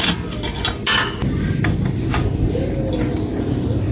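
Metallic clinks and clicks of a rusty bicycle chain being handled and pulled over the chainring. The sharpest are right at the start and about a second in, with a few lighter ones after.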